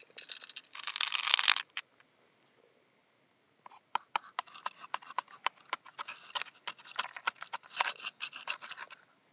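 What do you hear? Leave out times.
Close-up handling of freshwater mussels and pearls.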